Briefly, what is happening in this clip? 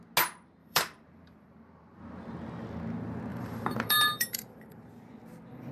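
Hammer blows on steel while the centre support bearing is being fitted onto a Mahindra TUV300 propeller shaft.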